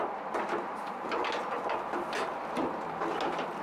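Chrome-plated plastic grille of a 2007 Toyota Tundra creaking and clicking against its retaining clips as it is tugged and wiggled by hand, in short irregular bursts about two or three a second.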